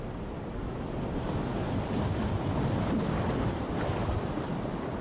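Ocean surf washing in over the rocky shoreline, one wave swelling louder in the middle and then receding.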